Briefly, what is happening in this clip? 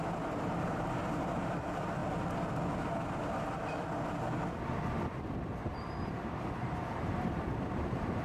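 Steady drone of a car ferry's engines heard from the open deck, mixed with the rush of wind.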